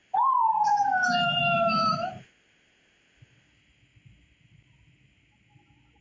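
A woman's long, high-pitched vocal cry that rises briefly and then slides slowly down, lasting about two seconds, followed by near silence.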